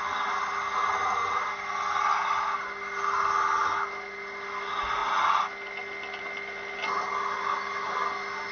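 Bench drill press motor running steadily while a wire wheel brush in its chuck scrubs against a metal bunk-frame bar. The scratching swells and fades in waves a second or two long as the bar is worked against the wheel, cleaning up the old frame for refurbishing.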